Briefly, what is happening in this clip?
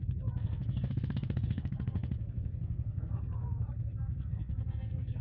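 Enduro motorcycle engines running: a steady low engine drone throughout, with revs rising and falling as bikes ride up the dirt trail.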